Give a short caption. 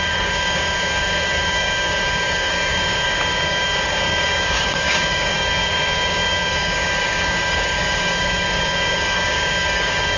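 Steady electrical hum with several thin, high, constant whining tones.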